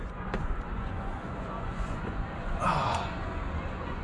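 Outdoor background noise with a steady low rumble, a single sharp click about half a second in, and a brief breathy exhale-like vocal sound about three seconds in.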